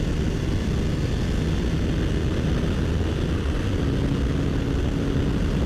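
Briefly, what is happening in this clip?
Honda CBR250R's single-cylinder 250 cc engine accelerating hard from a first-gear launch.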